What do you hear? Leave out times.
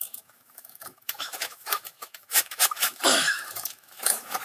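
Irregular light clicks, knocks and scrapes of metal parts being handled as a front brake caliper is worked back onto its bracket over new pads and rotor, with short quiet gaps between them.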